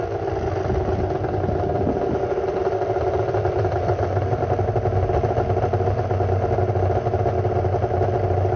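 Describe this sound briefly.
1996 Arctic Cat ZRT 600 snowmobile's three-cylinder two-stroke engine warming up just after a cold start at minus ten degrees. Its speed surges up and down in a regular loping rhythm as it grows louder.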